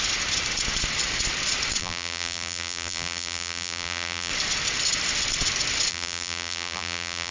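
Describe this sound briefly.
Plastic 5x5 puzzle cube being turned by hand.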